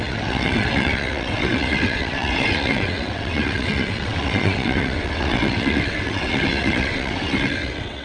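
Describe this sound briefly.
EP1M electric locomotive hauling a long passenger train past at speed.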